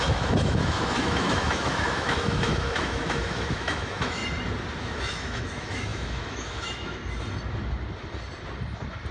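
EH500 electric locomotive running light as it pulls away: a steady rumble with its wheels clacking over rail joints, growing fainter as it moves off.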